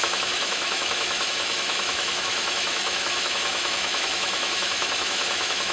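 Half-inch twist drill boring into a spinning brass piston blank in a lathe: a steady, harsh scraping hiss of the cut, with a thin high whine running through it.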